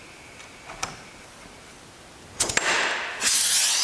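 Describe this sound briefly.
A hand-held power rivet tool sets a blind (pop) rivet through an aluminium hinge into the rudder frame. There is a sharp click as it is put on the rivet.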